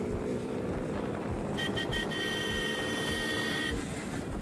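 Vehicle engine running steadily on the road, with a horn sounding about two seconds in: three quick toots, then one long honk of about a second and a half.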